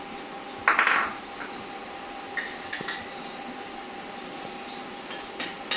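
Kitchen dishes and utensils clattering and clinking as they are handled beside the stove, with one loud clatter about half a second in and a few lighter clinks after, over a steady background hiss.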